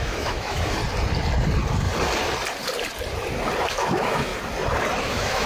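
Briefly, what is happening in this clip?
Water splashing and sloshing as a person swims through a shallow rock pool, with surf and wind noise on the microphone.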